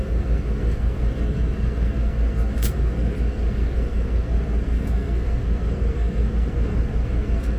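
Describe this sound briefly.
A steady low machine hum with a fast, even pulse runs throughout. Over it come a handful of sharp clicks from a hand wire stripper.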